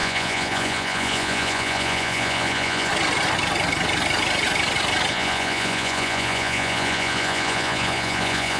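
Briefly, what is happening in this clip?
Engine sound, steady and continuous, laid over a plastic toy tractor pulled along on a string.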